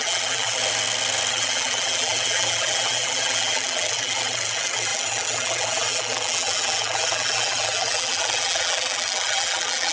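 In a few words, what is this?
milling machine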